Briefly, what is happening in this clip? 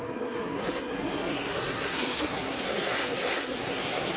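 A pack of NASCAR Winston Cup stock cars racing at full throttle, their 358-cubic-inch V8 engines overlapping and rising and falling in pitch as cars pass close by, heard from trackside microphones.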